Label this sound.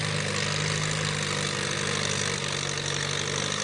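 tractor engine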